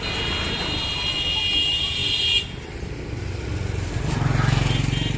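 Street traffic: a vehicle horn sounds steadily for about two seconds and cuts off sharply, then a motor vehicle's engine rises to its loudest about four and a half seconds in and eases off as it goes by.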